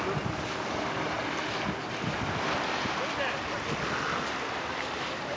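Steady rushing noise of wind blowing across the microphone.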